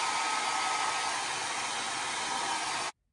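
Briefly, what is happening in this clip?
Handheld hair dryer blowing at the wig cap.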